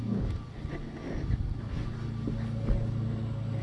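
A steady low hum with faint, irregular rustles and small bumps on top.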